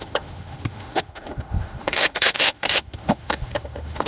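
Socket and long bar being worked on a semi truck's wheel lug nuts: a run of sharp metallic clicks and clanks, loudest in a quick cluster of four or five about two seconds in.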